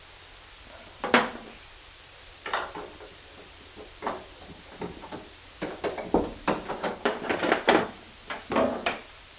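A loosened metal fuel-tank hold-down strap being handled and pulled free over a Willys MB's steel fuel tank and body tub. There are scattered light clicks and knocks of metal on metal, coming thicker in the second half.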